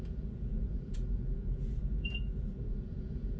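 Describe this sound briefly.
Microwave oven keypad beeping as its buttons are pressed.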